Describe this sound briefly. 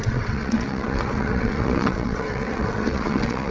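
Cannondale Moterra 2 electric mountain bike riding along: tyres rumbling, with a steady hum from the motor and frequent small rattles and clicks from the bike.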